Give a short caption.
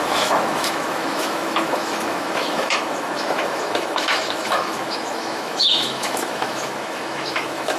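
Light, irregular metallic clicks and clinks of hand tools and parts being worked on the cast-iron stand of a 1939 Adler motorised bicycle, with a few louder clinks among them.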